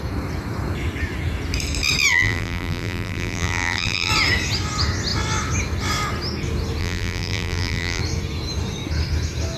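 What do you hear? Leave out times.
Several birds chirping and calling from the trees in a mix of short high chirps and repeated call series.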